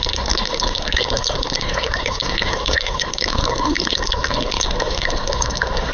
Faigne - Réserve Naturelle du Grand Ventron, Cornimont, France